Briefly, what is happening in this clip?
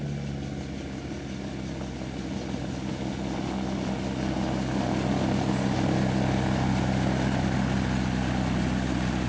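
Gyroplane's turbocharged Rotax 914 flat-four engine and propeller running steadily on the ground.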